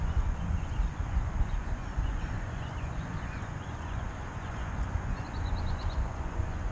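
Wind buffeting the microphone in an uneven low rumble, with a few faint bird chirps about two seconds in and again near the end.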